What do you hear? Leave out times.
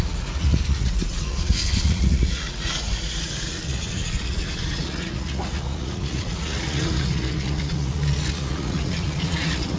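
Aerosol can of foam coil cleaner hissing as it sprays onto the condenser coil fins in repeated bursts, over a steady low rumble.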